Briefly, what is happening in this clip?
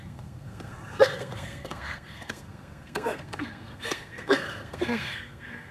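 People gasping and breathing hard in a string of short breaths, with a few sharp knocks between them.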